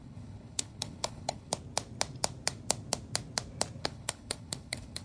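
Small plastic Brusho powder pot tapped with a finger, sharp clicks about four or five a second, starting about half a second in, shaking pigment powder out through one hole in its lid.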